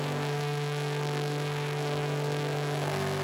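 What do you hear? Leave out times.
Dodge Dakota's V8 held at steady high revs through a long burnout, its rear tyres spinning on the pavement under a hiss of tyre noise.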